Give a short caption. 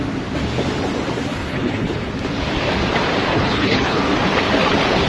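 Wind and water rushing past a sailing yacht's hull under sail, with wind buffeting the microphone.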